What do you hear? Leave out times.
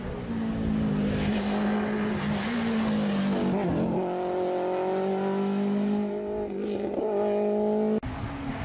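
Rally car engines revving hard as the cars pass one after another, the pitch climbing and breaking off through quick gear changes, dropping on lift-off into bends. The first pass is a Honda Civic rally car.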